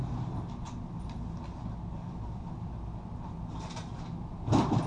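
Cardboard packaging of a drone box being handled, with light rustles and creaks over a steady low hum, and a louder rustle and scrape near the end.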